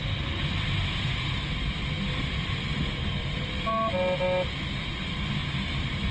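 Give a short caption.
Steady rushing airflow inside the cockpit of a Grob Astir 77 glider in flight.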